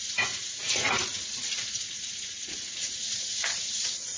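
Diced onion, carrots and celery sizzling in melted butter in a pan on medium heat, with a steady frying hiss. A utensil stirs and scrapes them a few times, the loudest scrapes just over half a second in.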